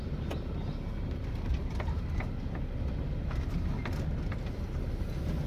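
Safari jeep engine running slowly at low revs, a steady low rumble, with scattered light clicks.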